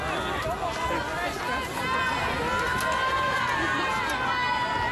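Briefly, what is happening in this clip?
Soccer spectators shouting and cheering, with many voices overlapping throughout.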